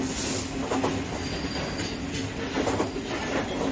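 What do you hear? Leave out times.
Diesel passenger train running, heard from an open carriage doorway: a steady drone with the wheels clicking and rattling over the track.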